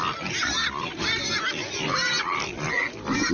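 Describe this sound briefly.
Several pigs grunting.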